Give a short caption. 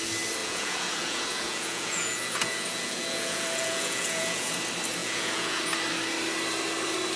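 Vacuum cleaner running steadily on carpet, a constant motor hum and whine over the rush of air, with a few light knocks.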